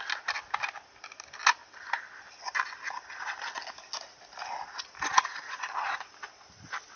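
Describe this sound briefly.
Paper playing cards being handled close to the microphone.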